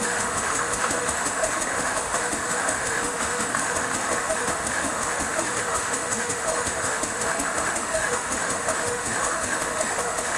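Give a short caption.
Quarter-scale replica Fowler 16 hp single-cylinder ploughing engine running steadily on compressed air with a rapid, even exhaust beat, driving its winding drum as it winds wire rope on.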